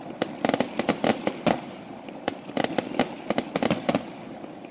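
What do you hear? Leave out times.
Aerial firework shells bursting.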